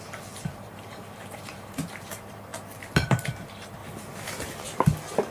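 Corgis eating watermelon wedges off plates: wet bites and chewing, with the rind knocking and scraping on the plates in two short clusters of clicks, about three and five seconds in.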